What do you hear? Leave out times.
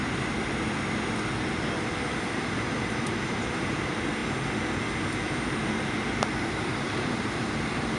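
Steady engine and airflow noise heard inside the cabin of a Boeing 737-800 on final approach, from its CFM56-7B turbofans.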